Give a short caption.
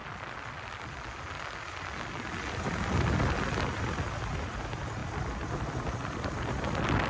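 Diesel tractor engines running as tractors drive past on the road, under heavy wind noise on the microphone.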